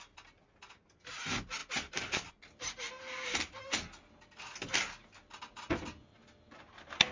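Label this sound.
drill-driver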